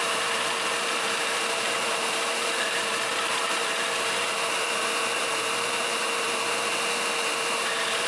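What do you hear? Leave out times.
Belt grinder running with a steel part pressed against the abrasive belt at the contact wheel, grinding it steadily and throwing sparks.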